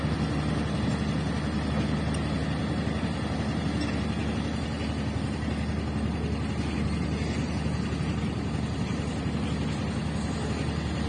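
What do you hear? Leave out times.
Diesel engines of dump trucks and a crawler bulldozer running on an earthworks site.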